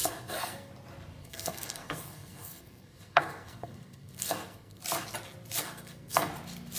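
Chef's knife slicing green onions on a bamboo cutting board: about a dozen sharp knife strokes knocking on the board, unevenly spaced, roughly one or two a second.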